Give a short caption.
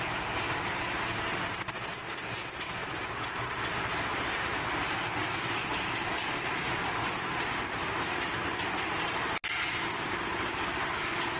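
Steady mechanical running of a concrete mixer's motor and turning drum.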